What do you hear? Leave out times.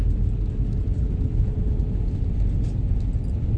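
Airliner cabin noise as the plane rolls along the runway after landing: a loud, steady low rumble from the wheels and engines, with a steady engine hum over it.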